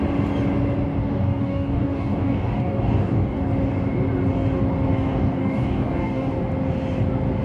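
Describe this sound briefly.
Steady running noise inside the car of an MTR A-Train electric multiple unit travelling at speed: wheels rumbling on the rails, with a faint motor whine that slowly drops in pitch.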